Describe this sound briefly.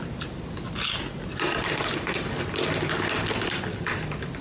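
A person chewing crunchy kettle corn popcorn, in several bursts of crackly crunching separated by short pauses.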